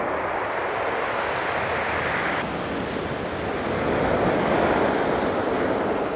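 Ocean surf washing up on a beach: a steady rushing wash that swells twice.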